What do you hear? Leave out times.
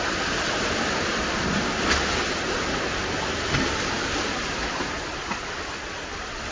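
Small waves washing over a flat rock shelf at the water's edge, with a low rumble of wind on the microphone.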